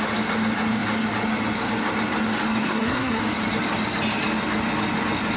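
Record Power BS400 bandsaw running at full speed with a steady motor hum, its newly fitted blade tracking into position on the wheels. There is a light click about three and a half seconds in.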